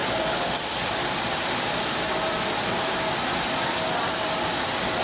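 Steady factory machinery noise: a dense, even hiss with a few faint steady hum tones running through it.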